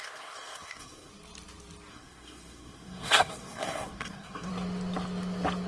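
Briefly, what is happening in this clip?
Homemade chain-reaction breakfast machine at work.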